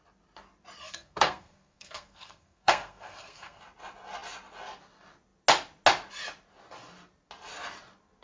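Hand file rasping along the edge of a 2010 MacBook Pro's aluminium unibody casing in short, irregular strokes, softening the sharp edge. A few sharp metallic clicks stand out, the loudest about two and a half seconds in and two close together around five and a half seconds in.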